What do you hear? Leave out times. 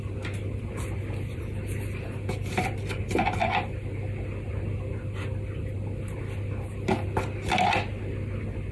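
Small handling sounds.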